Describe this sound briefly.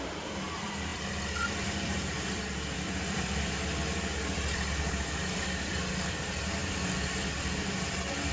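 Stand-on mower engine running.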